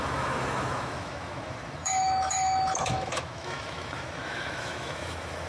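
Doorbell chime: two ding-dong tones about half a second apart, the second ringing on for about half a second. A sharp clack follows at once, over a steady low street hum.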